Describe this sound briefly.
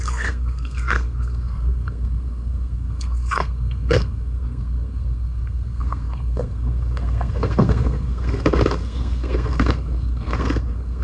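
Close-miked ice eating.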